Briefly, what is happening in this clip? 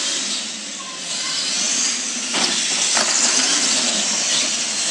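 Radio-controlled monster trucks racing on a hard indoor track: a high-pitched motor and tyre hiss that swells and fades as the trucks pass, with several sharp knocks from the trucks hitting the course or landing.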